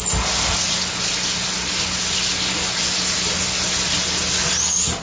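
Kitchen faucet running in a steady stream. It is turned on at the start and shut off about five seconds in, with a short squeak just before it stops.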